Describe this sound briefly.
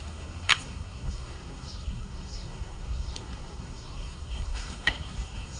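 Front brake pads and their retaining clips being pulled out of the caliper bracket: a few separate sharp clicks.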